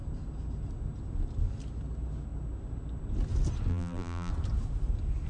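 Low, steady road and engine rumble inside a moving car, picked up by a dashcam, with a brief swell of hissy noise about three and a half seconds in.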